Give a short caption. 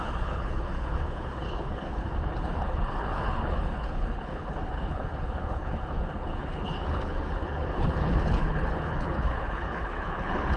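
Interior sound of a car driving in city traffic.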